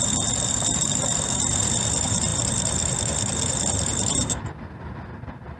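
WaterLink SpinTouch photometer spinning a reagent disk during a test: a steady high-pitched whine, stopping about four and a half seconds in when the test finishes.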